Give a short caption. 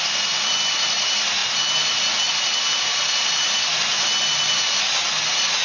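Milwaukee 12 V drill/driver in first gear, its motor whining steadily as a spade bit bores through a block of wood. It keeps turning without stalling, because low gear gives it enough torque for the load.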